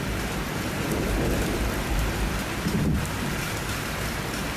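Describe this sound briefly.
Thunderstorm: steady rain with thunder.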